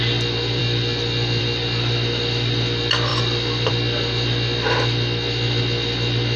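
Metal spoon clinking against a plate: one sharp click about two and a half seconds in and a lighter tick just under a second later, over a steady electrical hum.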